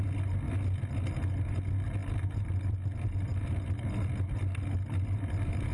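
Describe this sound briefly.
Steady low rumble of road vibration and wind picked up by an action camera mounted on a moving bicycle, with the sound of surrounding city car traffic mixed in.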